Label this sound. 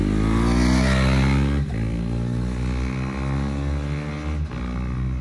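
motorcycle exhaust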